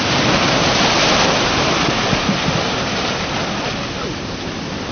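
Sea surf washing in through a gully between boulders, a rush of foaming water that is loudest at the start and slowly eases off as it drains. Wind buffets the microphone.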